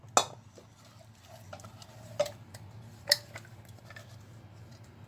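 Spatula scraping and tapping inside a stainless steel mixer-grinder jar as ground masala paste is scraped out, with three sharp clicks, the loudest a little over three seconds in.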